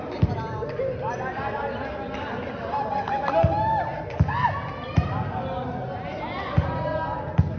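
Volleyball thudding on the hard court floor of a large sports hall: about six single thuds, three of them about three-quarters of a second apart in the middle, amid players' voices.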